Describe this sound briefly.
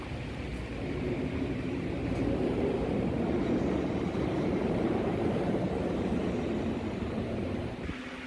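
Centre lathe running while a hydraulic cylinder barrel is machined to cut out its welds: steady machine hum and cutting noise.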